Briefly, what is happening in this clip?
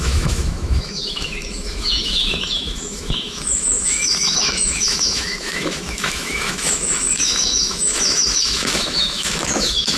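Songbirds singing a short high phrase over and over.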